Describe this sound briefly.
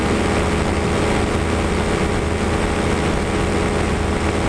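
Small ultralight airplane's engine and propeller running steadily at high power through the takeoff and climb, heard from the tail with wind rushing over the microphone.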